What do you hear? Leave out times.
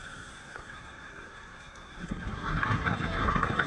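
Scuba diver breathing through a regulator underwater.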